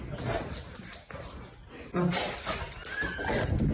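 Golden retriever scuffling on a bed as it tugs at a man, with rustling of bedding and clothes, a few knocks and a low thump near the end.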